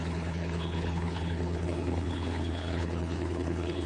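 2020 Ford Mustang GT's 5.0 Coyote V8, with long-tube headers and the exhaust dumped with no tailpipes, idling steadily just after a cold start; really loud.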